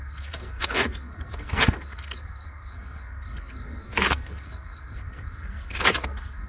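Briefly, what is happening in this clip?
Utility knife blade scoring and cutting masking tape around the rim of a plastic toy tractor wheel. It makes faint, irregular short clicks and scratches, with a steady low hum underneath.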